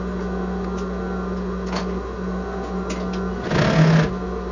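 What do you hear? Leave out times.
Sewing machine running steadily as it stitches a seam. A few sharper knocks break in.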